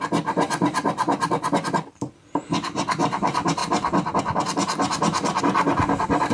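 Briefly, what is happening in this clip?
Large metal coin scraping the silver coating off a paper scratch-off lottery ticket in rapid back-and-forth strokes.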